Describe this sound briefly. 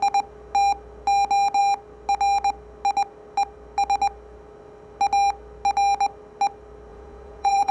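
Morse code (CW) at 15 words per minute, played through a speaker as a square-wave audio tone keyed on and off in dots and dashes, with a steady faint hum underneath.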